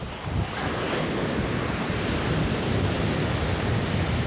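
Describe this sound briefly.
Rough sea surf breaking and washing on a shingle beach, with wind buffeting the microphone.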